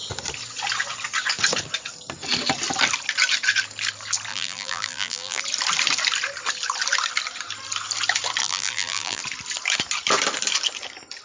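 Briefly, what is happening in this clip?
Mussels being washed by hand in basins of water: water sloshing and trickling, with many sharp clicks as the shells knock against each other and against the basin.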